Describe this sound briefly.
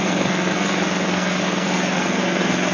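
Big farm tractor's diesel engine idling steadily.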